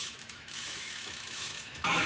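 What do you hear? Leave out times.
BMX bike's rear hub clicking as the bike coasts.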